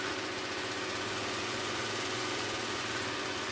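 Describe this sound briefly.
Suzuki QuadSport ATV's single-cylinder four-stroke engine idling steadily, running again now that a replacement CDI has brought back its spark.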